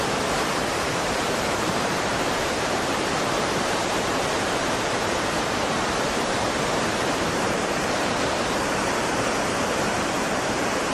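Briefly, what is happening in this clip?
Tsunami floodwater rushing in a steady, loud torrent, an unbroken roar of moving water.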